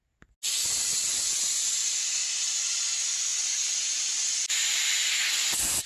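Compressed air and condensate blasting out of the open drain valve at the bottom of a Quincy QP-5 80-gallon air compressor tank: a loud, steady hiss that starts suddenly about half a second in. The tank is being drained and depressurised, its gauge pressure falling.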